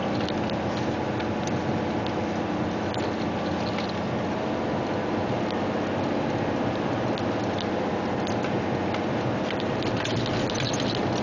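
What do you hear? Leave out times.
Isuzu Giga dump truck's 380 PS diesel engine running steadily while driving, heard from inside the cab.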